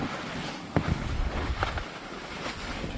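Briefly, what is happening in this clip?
Wind buffeting the microphone at speed down a ski slope, mixed with the steady hiss and scrape of edges carving snow, with a few sharper scrapes or bumps.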